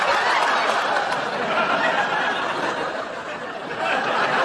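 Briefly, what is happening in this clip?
Sitcom studio audience laughing at length, in waves.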